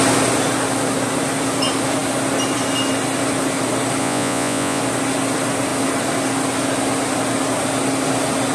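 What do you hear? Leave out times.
Steady mechanical hum of running shop machinery.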